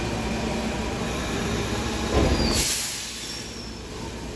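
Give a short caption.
New York City subway R160A-2 train running on the rails.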